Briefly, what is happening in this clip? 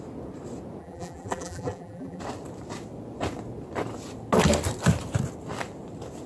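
Footsteps crunching in snow.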